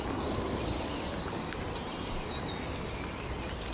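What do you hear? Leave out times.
Many small birds chirping and twittering continuously.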